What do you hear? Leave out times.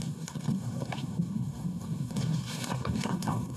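Hardcover picture book being handled and a page turned.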